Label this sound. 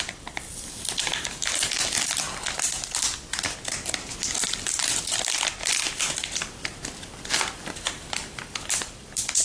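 plastic bag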